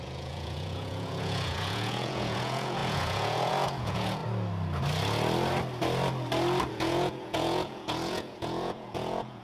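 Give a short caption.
A rough truck's engine revving hard and backing off again and again, its pitch rising and falling as it runs a dirt course.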